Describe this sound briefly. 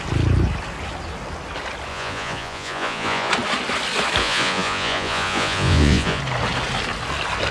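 American bison wading through a shallow, rocky river.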